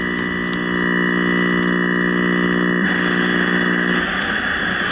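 Vintage Panasonic tube colour TV's speaker giving a steady buzz over hiss while the fine tuning is turned. About three seconds in the buzz changes, and soon after it fades into mostly hiss.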